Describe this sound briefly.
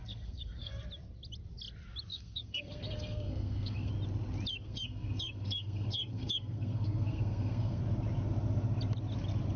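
Baby chicks peeping.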